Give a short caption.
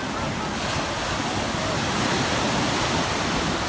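Ocean surf breaking on a beach: a steady rushing of waves that swells louder a couple of times.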